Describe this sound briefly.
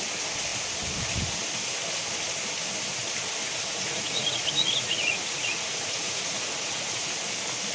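Small waterfall pouring into a pool: a steady rush of splashing water, with a few short high chirps now and then.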